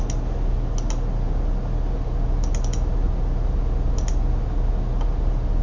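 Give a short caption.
Scattered clicks of a computer keyboard and mouse, in small clusters, over a steady low hum.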